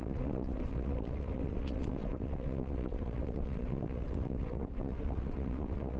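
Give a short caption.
Wind rushing over the microphone of a camera riding on a moving bicycle, a steady rush mixed with tyre and trail noise, small ticks and a faint steady hum.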